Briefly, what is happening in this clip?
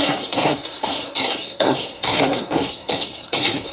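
Flat metal spatula scraping and stirring whole cloves and black peppercorns in a little oil in a stainless steel kadhai.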